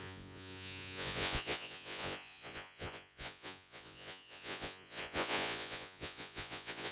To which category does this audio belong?
Sound effects > Natural elements and explosions